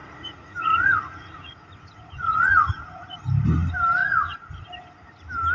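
A bird calling: a single whistled note that rises and falls, repeated about every second and a half, with fainter short notes from another bird between.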